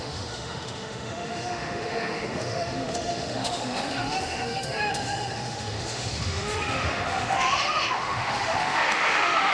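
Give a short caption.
Basketball being dribbled and bounced on a hardwood court during live play, mixed with the voices of players and spectators.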